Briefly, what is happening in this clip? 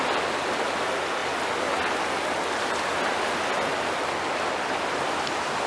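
Steady rush of the Iguazú River in heavy flood, muddy water racing through rapids.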